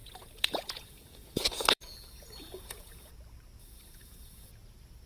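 Water splashing and sloshing in a plastic bucket as a hand works among the fish in it, with a loud splash or knock just before two seconds in that stops abruptly; after that, faint steady creek water.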